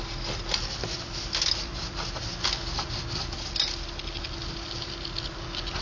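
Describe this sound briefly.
Pet gerbil's small, irregular clicks and scratches as it nibbles and scrabbles at a piece of orange.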